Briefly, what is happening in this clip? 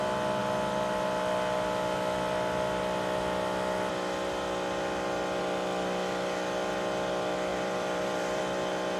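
Electric pressure washer running steadily with a motor whine and spray hiss while spraying snow foam.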